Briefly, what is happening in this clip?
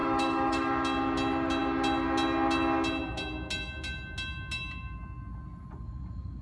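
Railroad grade-crossing bell ringing in steady rapid strokes as the crossing signals activate for an approaching train.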